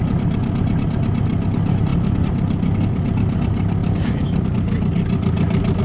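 Outboard motor running steadily at low trolling speed, a loud, even engine hum with a rapid regular ticking beat.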